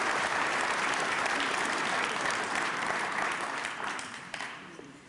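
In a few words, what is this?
applause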